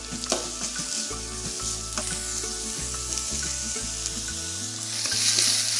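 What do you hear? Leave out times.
Chopped vegetables sizzling in hot oil in a stainless steel kadai while they are stirred and tossed with a spatula, with occasional clinks of the spatula on the pan.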